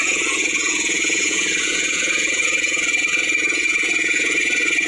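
Small ATV engines running steadily as the quad bikes ride along at low speed.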